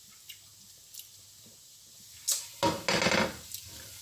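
A person chewing a bite of pan-fried mushroom, with faint mouth clicks, then a brief louder burst of sound about three seconds in, lasting under a second.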